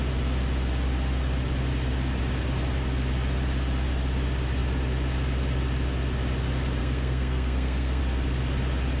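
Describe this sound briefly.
Steady drone of a 1966 Mooney M20E's four-cylinder Lycoming IO-360 engine and propeller, heard inside the cabin on final approach.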